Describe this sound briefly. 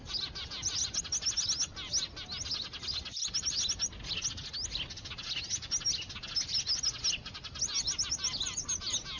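Dense, high-pitched chirping and rapid trills of small songbirds, almost without pause: a recorded bird-lure (pikat) call meant to draw small birds in.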